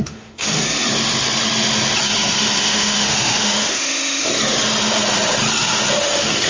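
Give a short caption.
Power drill running a step bit through thick steel, enlarging a pilot hole.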